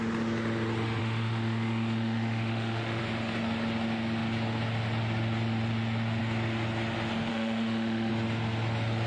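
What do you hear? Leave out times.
Hazelnut husking machine (patoz) running steadily: a constant low hum under a loud, even rushing noise.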